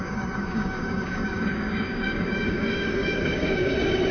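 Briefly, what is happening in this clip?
An ambient drone of many sustained, layered tones over a low rumble, slowly swelling louder.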